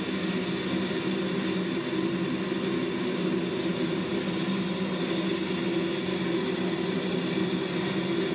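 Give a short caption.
Wabeco D6000 metal lathe running with a 250 mm faceplate spinning at 200 rpm: a steady mechanical hum with a high whine over it, and no cutting.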